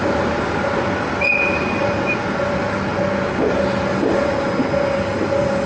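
Electric commuter train rolling slowly along the adjacent track, its wheels clacking over rail joints a few times in the second half, over a steady train hum. A brief high squeal about one and a half seconds in.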